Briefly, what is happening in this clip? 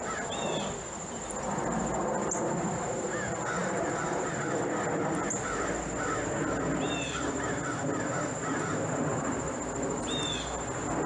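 Crows cawing over and over, many calls overlapping.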